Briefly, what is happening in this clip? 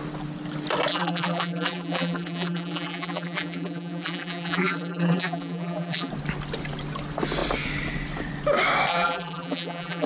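Large channel catfish being scooped out of the water in a landing net and hauled onto shore rocks: water splashing and dripping, with scattered sharp knocks and clicks of the net and rocks.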